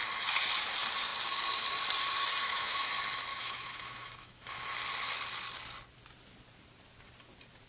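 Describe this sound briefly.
Electric motor and gear train of a 1950s Masudaya Space Commando battery-operated tin robot, whirring and clattering steadily as it walks.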